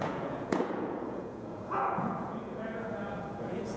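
A single sharp smack about three-quarters of a second in, over a murmur of voices in a large echoing hall.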